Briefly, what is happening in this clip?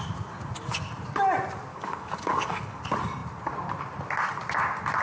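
A tennis rally: sharp racket-on-ball hits.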